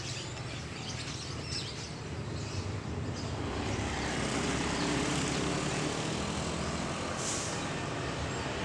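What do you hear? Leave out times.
Dense, irregular chirping of small birds over a steady low hum of street traffic.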